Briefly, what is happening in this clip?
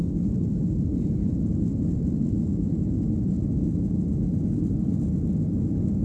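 Steady engine and airflow noise inside the cabin of a Ryanair Boeing 737-800 during its takeoff climb: a deep, even rumble that holds the same level throughout.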